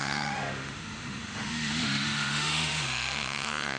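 Quad ATV engines running hard under load as they climb a steep dirt hill, the pitch holding fairly steady with slight wavers.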